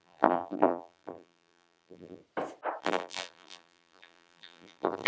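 Hand tools, wooden planes among them, being set down and shifted on a wooden shelf: a run of wooden knocks and clatters in three bunches, the last about five seconds in.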